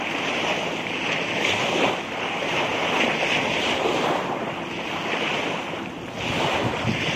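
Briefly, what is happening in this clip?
Surf washing on a beach, with wind buffeting the microphone.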